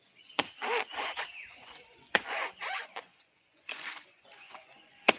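Hand tool chopping into the fibrous crown of a felled coconut palm to cut out the palm heart: about four sharp strikes, roughly one every second and a half.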